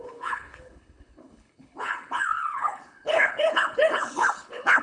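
A dog barking in a quick run of high yaps, starting about two seconds in and coming faster toward the end.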